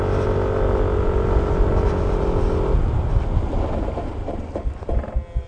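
Yamaha NMAX 155 scooter's single-cylinder engine running steadily under throttle, with wind rumble on a helmet-mounted mic. About three seconds in the engine note falls away as the throttle closes and the scooter coasts, leaving only gusty wind rumble.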